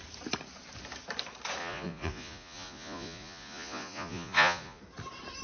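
Goats feeding at a trough of fermented grass: rustling of the dry stalks and light knocks, with a sharp louder rustle about three quarters of the way through and a short goat bleat near the end.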